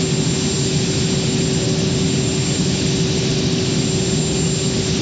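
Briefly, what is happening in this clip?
Sikorsky VH-3 Sea King helicopter (Marine One) running on the ground with its main rotor turning: a steady, loud turbine whine over the rotor noise.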